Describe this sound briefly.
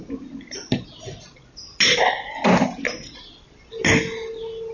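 Metal fork clinking and scraping against a glass bowl while picking up pieces of egg.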